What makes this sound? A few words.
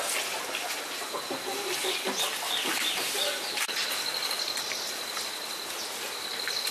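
chicken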